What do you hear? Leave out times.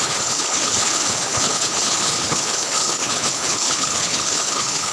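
Heavy rain pouring steadily onto the street and roofs, an even, unbroken hiss.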